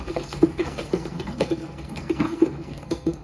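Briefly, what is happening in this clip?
Beer poured from an upturned 40-ounce glass bottle splashing into a stockpot that holds a little water: an uneven stream of splashes and spatters.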